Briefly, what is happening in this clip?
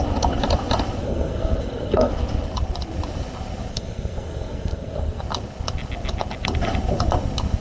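Small plastic clicks and taps as fingers seat ribbon cables and snap shut the connector latches on a Lenovo 100e Chromebook motherboard.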